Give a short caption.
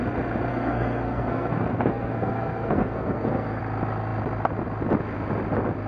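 An engine running steadily, with wind noise on the microphone.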